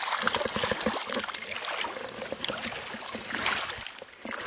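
A small grayling is landed on a spinning rod. Water splashes and there is a run of quick clicks and rustles as the fish is dragged out onto the sand, over the steady sound of running river water.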